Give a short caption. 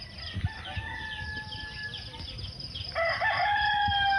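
Roosters crowing.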